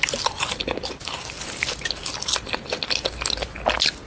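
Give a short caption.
Close-miked eating: a person biting into and chewing soft, cream-filled, sugar-dusted donuts, with many irregular small clicks of mouth and food throughout.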